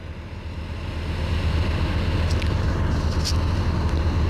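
Low, steady engine rumble of working earthmoving machinery, growing louder after about a second and then holding.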